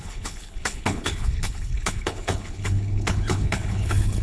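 A wet cloth being scrubbed and rubbed by hand against a concrete floor: a quick, irregular run of sharp wet slaps and squelches, about three or four a second. A steady low hum comes in about three seconds in.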